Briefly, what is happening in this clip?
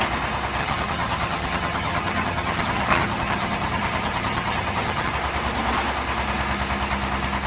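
Engine of a one-bag concrete mixer running steadily with an even chugging beat.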